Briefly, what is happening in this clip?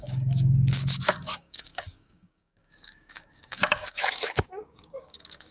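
Dry papery skins being torn and peeled off red onions with a small knife, in crackling rips that come in clusters.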